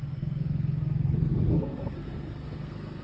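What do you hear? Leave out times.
Motorcycle engine running while riding along at low speed. Its low hum drops away several times and picks up again as the throttle is eased and reopened.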